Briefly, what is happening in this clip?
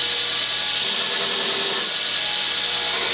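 Belt grinder grinding the steel bolster of a forged knife blade: a steady, high grinding hiss.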